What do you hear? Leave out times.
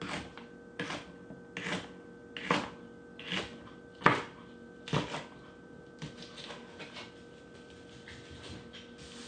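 Chef's knife slicing jalapeño peppers into rings on a plastic cutting board.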